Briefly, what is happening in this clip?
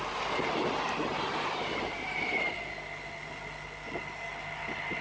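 Indian Railways electric multiple unit (EMU) passenger train passing at speed, its wheels clattering over the rails.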